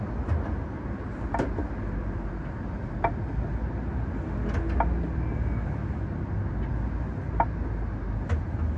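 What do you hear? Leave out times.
Street traffic ambience.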